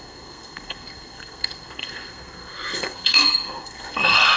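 Eating sounds at a table: quiet for the first few seconds, then one sharp clink of chopsticks against a stainless-steel pot or bowl, briefly ringing, and near the end a loud, noisy sip of hot noodle soup from a wooden spoon.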